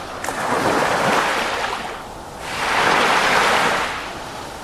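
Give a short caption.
Sea waves washing onto the shore, the surf rising and falling in three slow swells.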